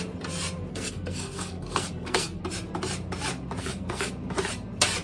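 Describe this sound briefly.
Metal putty knife scraping back and forth over vinyl decal transfer paper on a ceiling, burnishing the decal down.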